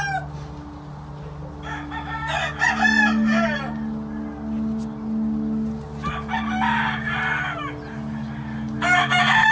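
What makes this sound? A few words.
rooster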